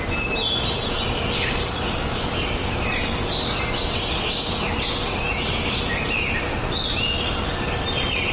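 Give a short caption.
Small birds chirping busily in many short, varied calls, over a steady background rumble and a faint steady hum.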